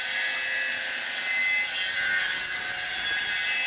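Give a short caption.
Small circular saw disc on an electric motor cutting into a wooden propeller blank on a homemade copying machine.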